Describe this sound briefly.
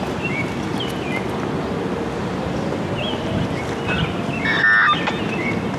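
Outdoor background noise with scattered faint bird chirps, and underneath, very faintly, a distant Whelen siren's slow rising whoop.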